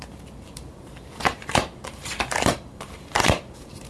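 Tarot cards being shuffled and handled: about five short, sharp card snaps with quiet between them, the loudest about two-thirds of the way through.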